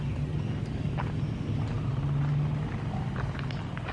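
A steady low rumble that swells slightly in the middle, with a few faint clicks.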